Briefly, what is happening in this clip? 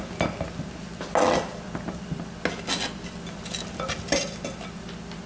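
Chef's knife scraping and tapping across a plastic cutting board, pushing shredded chicken off into a glass bowl.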